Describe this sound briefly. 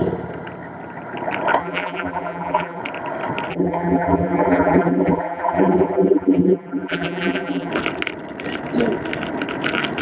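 A touring motorcycle overtakes close by.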